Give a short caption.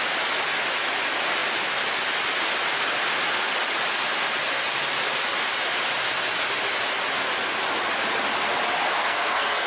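Heavy rain pouring down, a dense steady hiss.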